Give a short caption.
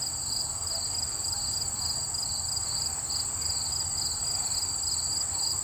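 Steady insect chorus: one continuous high trill.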